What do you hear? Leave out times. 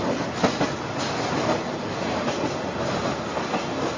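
Sagano Scenic Railway trolley train running through a long tunnel, heard from an open car with no side walls and a grated floor.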